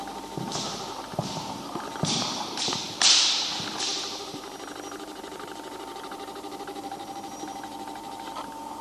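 Footsteps on a wooden hall floor, a handful of knocking and scuffing steps in the first half, the loudest about three seconds in, then quieter; a faint steady tone hums underneath.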